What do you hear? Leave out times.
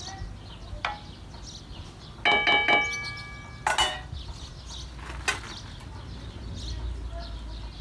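Metal cookware clinking as a spoon knocks against a metal pot and bowl.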